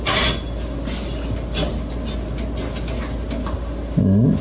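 A metal serving spoon clinks sharply once against a cooking pot, followed by a few light ticks as cooked rice is turned over in the pot. A brief voiced sound comes near the end.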